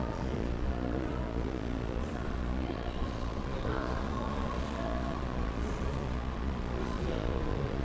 Zuoying Station - Station hall
Station hall, Traffic Noise, Rode NT4+Zoom H4n